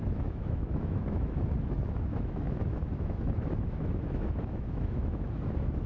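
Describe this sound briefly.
Volkswagen Tiguan driving along a dirt road: a steady low rumble of tyre and road noise, with wind.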